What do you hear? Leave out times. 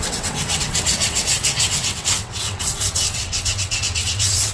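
Sandpaper rubbed by hand over the poured babbitt bearing surface in a Franklin connecting rod to blend in the scraped high spots.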